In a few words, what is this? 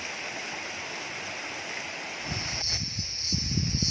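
insects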